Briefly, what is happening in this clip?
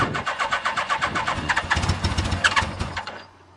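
Suzuki GS850G's air-cooled inline four-cylinder engine cranked from cold on choke by its electric starter, in about seven long bursts with short pauses.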